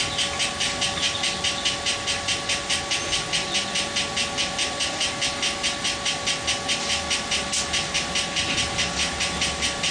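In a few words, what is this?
3D pen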